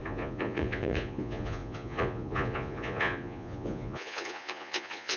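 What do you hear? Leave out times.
Metal bar clamps clinking and clicking as they are set and tightened: scattered sharp metallic knocks and rattles.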